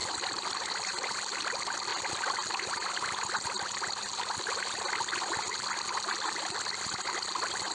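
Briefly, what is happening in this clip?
Aquarium water bubbling and trickling steadily, as from an air-stone bubble column, with a faint steady hum underneath.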